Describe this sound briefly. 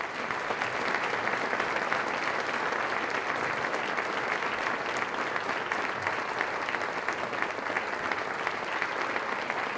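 Audience applauding steadily: dense, even clapping from a roomful of people.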